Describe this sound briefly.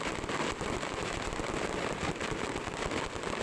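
A fireworks display.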